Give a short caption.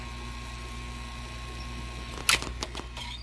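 The tape mechanism of a 1984 JC Penney 5053 VHS VCR running in play with the cover off: a steady low hum from the motors and spinning head drum.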